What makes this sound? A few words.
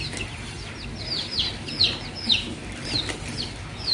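chicken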